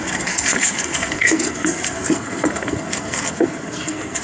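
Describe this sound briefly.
Cat crunching dry kibble from a plate: irregular sharp crunches in short runs, with pauses when it stops chewing.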